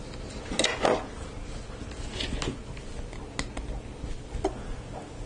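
Small LEGO Technic plastic parts (lift arms, pins and axles) clicking and clattering as they are handled and fitted together. A cluster of clicks about half a second in is followed by a few scattered single ticks.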